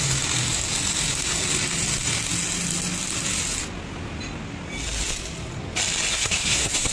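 Stick (arc) welding on a steel truck axle spindle: the arc hisses steadily, breaks off for about a second near the middle, flares briefly, then runs again until just before the end.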